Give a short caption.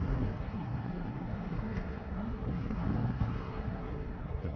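Wind buffeting the microphone over water lapping at a kayak's hull.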